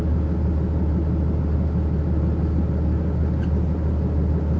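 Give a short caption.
Boat engine running steadily at low speed, a constant low hum.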